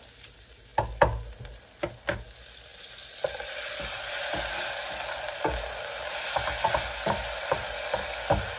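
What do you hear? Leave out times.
Food sizzling as it fries in a pan.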